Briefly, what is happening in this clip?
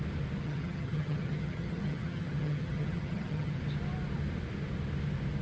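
Cabin noise of a twin-engine jet airliner taxiing with its engines at idle.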